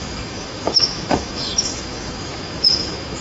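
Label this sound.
animal call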